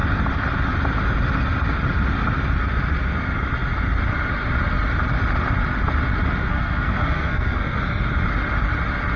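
Triumph Tiger adventure motorcycle's three-cylinder engine running steadily at low road speed, with the tyres crunching over gravel.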